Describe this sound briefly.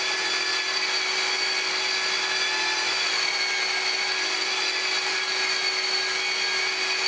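Long-reach drywall sander and its dust-extraction vacuum running continuously while sanding a ceiling. A steady motor hum and whine, whose higher pitch dips slightly now and then.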